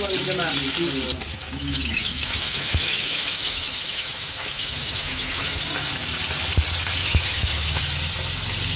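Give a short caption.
Whole fish frying in hot oil in a steel wok: a steady sizzle as the fish are laid in with tongs.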